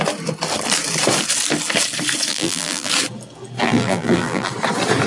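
Plastic shrink wrap being torn and crinkled off a cardboard box: a dense run of crackles for about three seconds. After a short pause, softer rustling and handling of the box follows.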